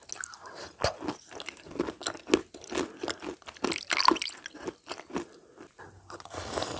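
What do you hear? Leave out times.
Close-miked mouth sounds of someone eating spoonfuls of a soft grey food: a dense run of quick, crisp crunches and wet chewing clicks that keeps going with only brief pauses.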